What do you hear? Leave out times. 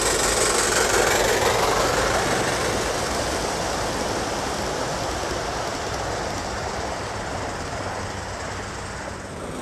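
Gauge 1 live-steam model trains running on garden track: the wheels of the locomotives and tank cars rolling and clacking over the rails.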